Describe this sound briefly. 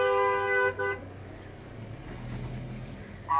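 Vehicle horn honking.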